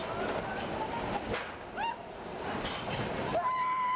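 Log-flume ride boat rumbling and clattering along through a dark stretch of the ride. Several short, high wordless cries from riders break in from about halfway, with one long held scream near the end.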